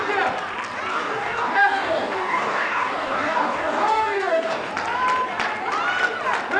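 Several people calling out praise, their voices overlapping and indistinct, quiet and off-microphone.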